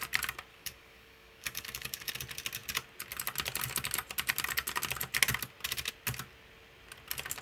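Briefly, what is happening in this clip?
Fast typing on a mechanical keyboard with round, typewriter-style keycaps.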